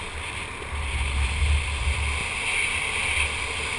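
ATV engine running while riding, with wind rushing across the helmet camera's microphone in a steady, uneven low rumble.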